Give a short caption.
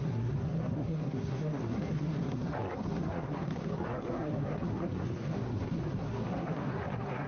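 Honda CRF X enduro motorcycle's single-cylinder four-stroke engine running at a steady pace while riding.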